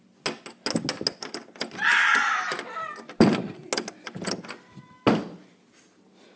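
A quick run of irregular knocks and thumps, like banging on a door or wood, with a short harsh noise around two seconds in. It all stops about five and a half seconds in.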